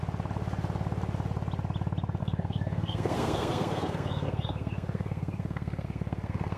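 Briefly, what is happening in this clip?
Nature ambience: small birds chirping in many short, quick calls over a steady low background rumble, with a couple of brief swells of rushing noise.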